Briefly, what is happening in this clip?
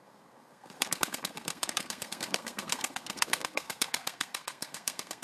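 A pigeon flapping its wings in rapid, evenly spaced beats.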